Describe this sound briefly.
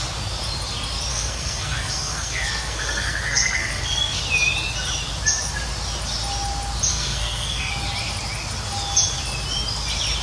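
Birds chirping in the surrounding trees, short high calls scattered throughout.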